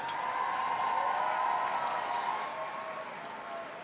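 Crowd applauding and cheering, swelling about a second in and fading toward the end, with long held cheers above the clapping.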